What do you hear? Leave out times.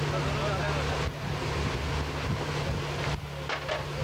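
A boat's engine running with a steady low drone.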